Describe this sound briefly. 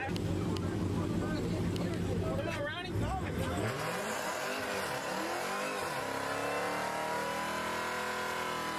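A Dodge V8 muscle car revving hard in a burnout, tyres spinning and smoking.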